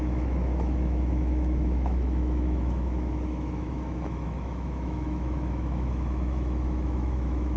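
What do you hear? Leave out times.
A steady low engine-like rumble with a faint droning tone above it.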